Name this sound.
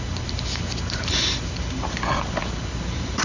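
plastic bag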